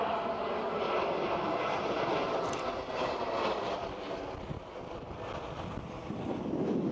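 Twin-engine jet airliner passing low overhead, a continuous loud rush of engine noise that dips slightly about four and a half seconds in and swells again near the end.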